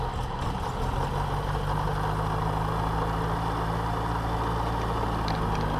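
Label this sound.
microlight engine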